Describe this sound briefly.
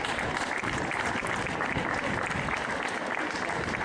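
A small crowd applauding, with dense, steady clapping.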